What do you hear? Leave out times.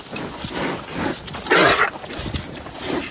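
Black cattle eating from a plastic feed pan: irregular snuffling, breathing and chewing sounds as they push their noses into the feed.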